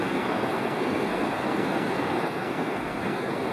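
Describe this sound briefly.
Big Creek, a Smoky Mountains stream, rushing steadily.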